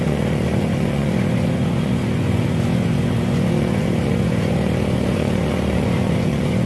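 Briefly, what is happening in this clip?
Small engine of a rice harvester running steadily at a constant speed.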